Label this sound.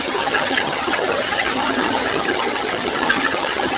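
stream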